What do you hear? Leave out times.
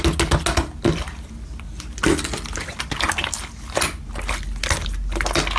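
Pink slime squeezed and kneaded by hand close to the microphone, giving an irregular run of short clicks and pops.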